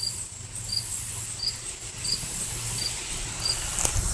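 A cricket chirping at an even pace: a short high chirp about every two-thirds of a second, over a low rumble.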